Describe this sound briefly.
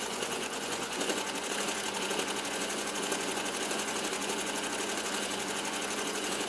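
Home sewing machine running steadily, its needle stitching free-motion embroidery through a baseball cap with rapid even strokes.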